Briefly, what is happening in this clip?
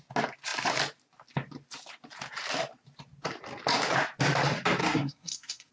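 Cardboard hobby box of hockey cards being opened by hand and its foil card packs taken out.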